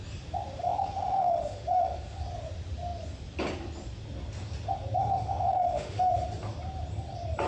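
A dove cooing in the background: two phrases of several low notes, a few seconds apart. Two sharp clicks fall between and after the phrases.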